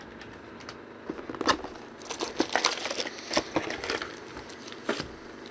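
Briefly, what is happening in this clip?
Plastic wrapper of a trading card pack crinkling and tearing as it is opened by hand.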